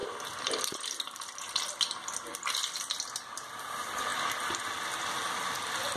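Hot oil sizzling and crackling as batter-coated green chillies (mirchi bajji) deep-fry in a pan, a steady hiss full of small pops that cuts off sharply near the end.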